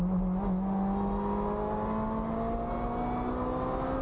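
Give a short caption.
Supercharged 1.8-litre four-cylinder engine of a 2010 Lotus Exige S260 at high revs under hard acceleration, heard from inside the car. Its pitch climbs steadily as it pulls through the gears and drops sharply a few times where it shifts up or comes off the throttle for a corner.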